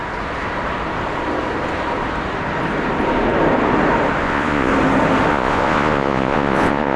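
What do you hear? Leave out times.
Jet airliner engines running.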